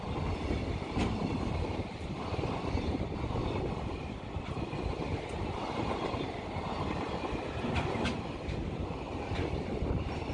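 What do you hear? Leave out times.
A freight train passing.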